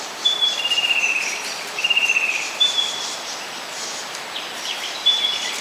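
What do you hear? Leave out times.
Birds calling in bushland.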